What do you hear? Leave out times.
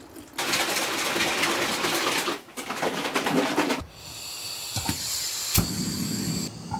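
Pancakes cooking on a small canister gas stove: stretches of burner hiss and batter sizzling in a frying pan.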